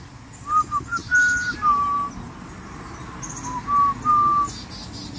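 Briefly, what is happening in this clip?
A person whistling a short tune in steady held notes that step up and down, over faint high-pitched bird chirps in the background.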